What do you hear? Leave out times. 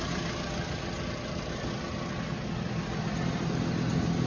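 Hyundai Porter II truck's common-rail diesel (CRDi) engine idling steadily, with a few sharp knocks.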